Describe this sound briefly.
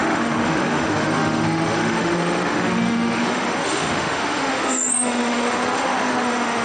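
Double-decker diesel buses running along a street, the engine note rising and falling as they accelerate and change gear, over steady traffic noise.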